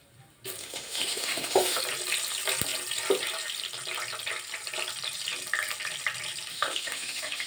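Whole spices (cloves, cinnamon, shahi jeera, bay leaves) sizzling in hot oil and ghee in a steel pot, the sizzle starting suddenly about half a second in and running steadily. A wooden spatula stirs them, knocking against the pot a few times.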